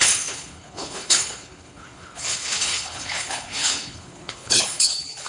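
Metal hand tools and parts clinking and clanking at irregular intervals, with several sharp, ringing clanks.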